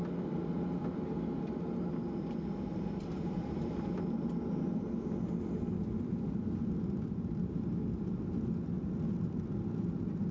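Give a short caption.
Cabin noise of a Boeing 737-800 taxiing, heard inside the cabin near the rear: its CFM56-7B engines running at low taxi thrust, a steady drone with a low hum.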